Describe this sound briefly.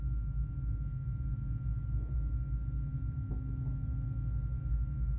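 A loud, steady low rumbling drone, with a few faint ticks over it.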